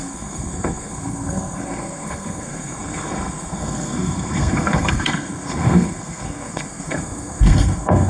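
Hobie Outback kayak's plastic hull knocking against the pickup's bed-rail crossbar as it is pivoted down, then a few loud knocks near the end as its end comes down onto the pavement. Insects chirr steadily and high-pitched throughout.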